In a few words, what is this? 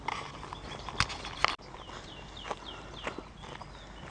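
footsteps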